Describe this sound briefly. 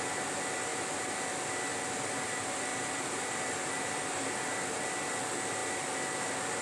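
Laser engraving machine running as it engraves a wooden sheet: a steady, blower-like rushing of air with a constant whine over it.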